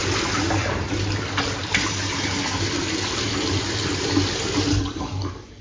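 Bathroom tap running into a sink, with splashes as water is scooped up to rinse shaving lather off the face; the water stops about four and a half seconds in.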